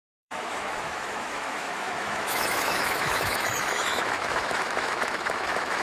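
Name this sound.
applause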